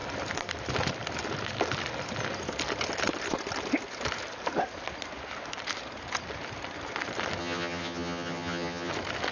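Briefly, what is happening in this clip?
Bicycle ridden over a rough dirt-and-grass towpath.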